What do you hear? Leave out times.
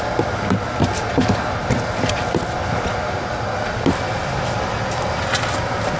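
Restaurant kitchen clatter: scattered sharp knocks and clinks of bowls and utensils.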